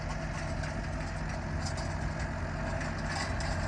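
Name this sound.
backhoe engine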